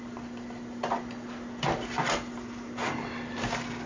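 Screwdriver and the sheet-metal casing of a computer power supply being handled as its cover screws come out: a handful of short clicks and clinks, the loudest about two seconds in, over a steady low hum.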